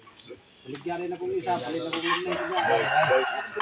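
A rooster crowing, one long call, with people talking in the background; a sharp knock near the end.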